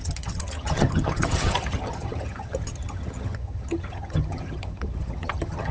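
Wind rumbling over the microphone in an open aluminium boat on choppy water, with scattered light knocks and clicks from handling gear and the fish in the hull.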